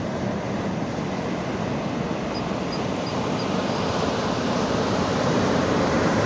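Ocean surf breaking and washing up a sandy beach: a steady rushing of waves that grows louder toward the end.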